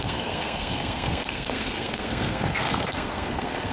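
Wind buffeting the microphone of a bike-mounted action camera, over the steady rumble of mountain bike tyres rolling on a rough gravel track, with scattered sharp clicks and rattles.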